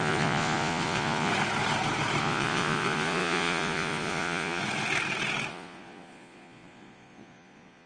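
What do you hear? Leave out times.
Class 37 diesel locomotives (English Electric V12) under power passing close by, the engine noise loud and steady with a thin high turbocharger whistle over wheels running on the rails.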